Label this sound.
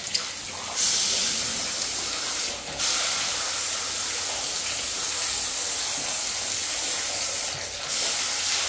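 spray gun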